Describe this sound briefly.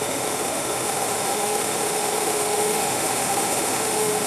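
20U industrial zig-zag sewing machine running fast, stitching a satin-stitch appliqué edge.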